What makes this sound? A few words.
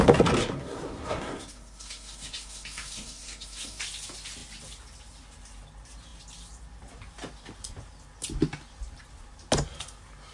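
garden hose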